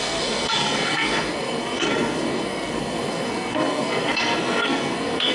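Sharp metallic clinks of a steel spanner on the nuts of a marine diesel engine's chain tightener bolt, about seven irregular strikes, each with a short ring, over a steady hiss.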